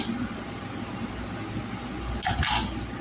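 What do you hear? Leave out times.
Computer mouse and keyboard clicks, a dozen or so short, irregularly spaced ones.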